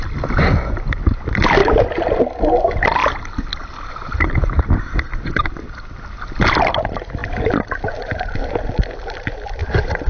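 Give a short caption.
Seawater gurgling and sloshing close to the microphone over a steady low rumble, broken by irregular knocks and clicks and a few splashy bursts.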